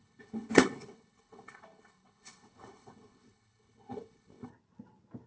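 A Maruti Omni van's door clunks loudly once about half a second in as it is opened. Later comes a run of light knocks, about two a second, as the steering wheel is rocked by hand to show its excess play.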